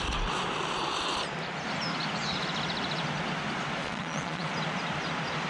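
Outdoor ambience: a steady hiss with faint bird chirps and a short trill. In the first second and a half a louder steady hum with a high tone sounds, then cuts off suddenly.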